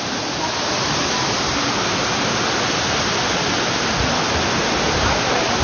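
Waterfall rushing steadily, a constant hiss of falling water splashing onto rocks and into a pool.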